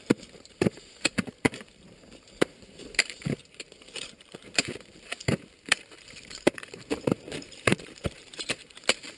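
Ice axe picks being swung into frozen waterfall ice, a series of sharp strikes about one or two a second, with ice chipping and breaking off.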